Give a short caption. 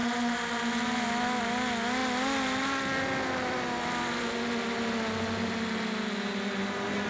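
MJX Bugs 2 quadcopter's brushless motors and propellers whining steadily in flight, heard from the camera on board, their pitch drifting up and down as the throttle changes.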